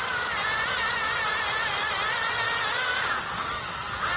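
Cordless drill turning slowly, its twist bit boring out a quarter-inch hole in a 3D-printed ABS part. The motor whine wavers slightly, drops off a little past three seconds in and picks up again near the end.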